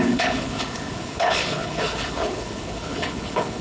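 A few faint clicks and taps as small magnets are set onto the door of a black metal decorative truck, the sharpest click about one and a half seconds in.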